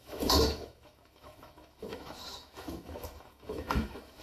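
Fried chicken pieces scraped off a plate with a ladle and dropped into a pot of gravy, with a short scrape and plop about half a second in. Soft, irregular stirring and scraping follow, and the ladle knocks sharply against the pot near the end.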